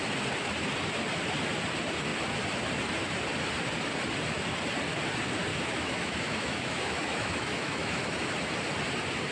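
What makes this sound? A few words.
waterfall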